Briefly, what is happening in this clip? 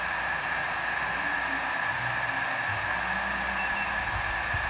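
Hoyoma HTHG-2000C 2000 W heat gun running steadily: a rush of blown air with a steady high whine through it.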